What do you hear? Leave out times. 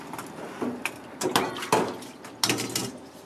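Stainless-steel kitchenware clattering in a steel sink.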